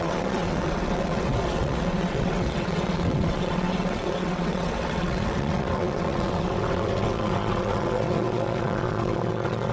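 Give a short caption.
Cessna 182T single-engine propeller plane at full takeoff power.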